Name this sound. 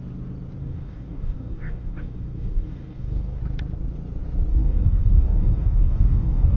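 wind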